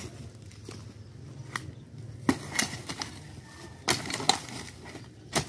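A pile of dry logs and sticks being pried apart and knocked aside with a long metal hooked bar, giving a string of irregular sharp knocks and cracks of wood.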